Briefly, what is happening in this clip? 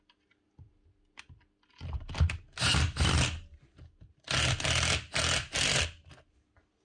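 Hands reassembling a Rotabroach magnetic drill: metal parts clicking, scraping and knocking as the motor unit is fitted back onto its slide.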